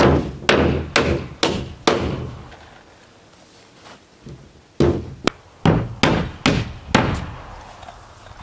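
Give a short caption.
Hammer driving nails through OSB wall sheathing into wooden framing, in four runs of quick blows with pauses between.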